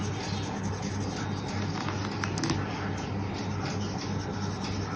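Felt-tip marker scratching on paper as a savings-tracker circle is coloured in, with a few faint taps of the pen, over a low steady hum.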